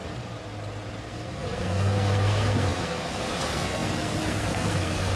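Hummer H2's V8 engine running, a steady low hum that swells for about a second around the middle and then settles.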